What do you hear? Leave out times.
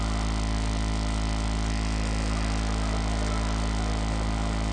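Steady electrical hum with hiss, with no change and no distinct events.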